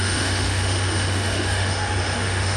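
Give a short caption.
Passenger coaches of a diesel-hauled train rolling past on the rails.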